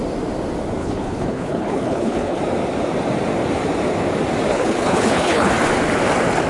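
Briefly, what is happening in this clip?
Sea waves washing steadily, with wind rumbling on the microphone.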